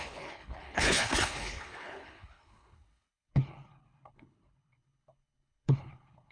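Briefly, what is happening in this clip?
A string of gunshots.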